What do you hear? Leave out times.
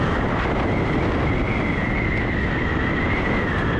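Motorcycle riding along a road: heavy wind rush on the microphone, with a steady engine whine that drifts slowly up and down in pitch.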